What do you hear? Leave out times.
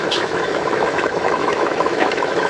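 Paya (trotter curry) bubbling at a steady boil in an open aluminium pressure cooker: an even, continuous watery hiss.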